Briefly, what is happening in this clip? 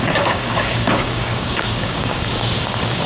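A handful of short knocks and clunks as a rider climbs into a go-kart's seat and settles in, over a steady low hum.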